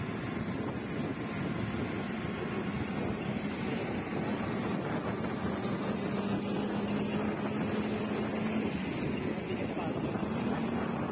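Wind rushing over the microphone of a moving motor scooter, with the scooter's engine humming steadily underneath.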